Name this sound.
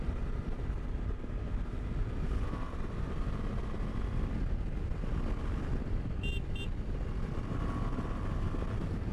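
motorcycle engine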